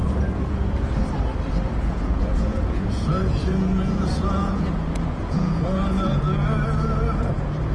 Rosenthaler Platz, Kiosk - by Deddy
i'm passing this place quite often on my way from and to L. there are some of these cheap food booths left hand, one of them, called By Deddy, always has a speaker on the counter, and almost always plays Johnny Cash. here's one of Cashs biggest fans, and his songs, the voice of people passing by and the street car's noise has become my soundtrack of this place.
sent at 17.02.2008 18:06